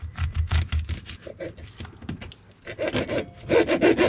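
Serrated kitchen knife sawing through a nori-wrapped sushi roll on a plastic cutting board: a quick run of rasping strokes in the first second, then a louder run about three seconds in.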